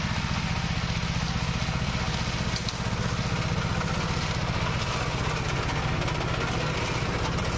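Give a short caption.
Rubber-tracked mower running under load, its engine working steadily under a rapid, continuous clatter as the cutter chops through weeds and brush.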